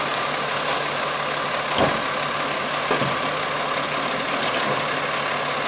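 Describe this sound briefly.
Peterbilt 320 refuse truck's diesel engine idling, with scattered knocks and thuds as green waste and cans are tipped into its front-loader hopper.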